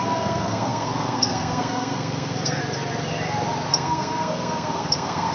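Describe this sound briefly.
Outdoor background sounds.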